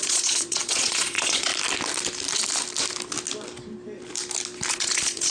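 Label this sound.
foil wrapper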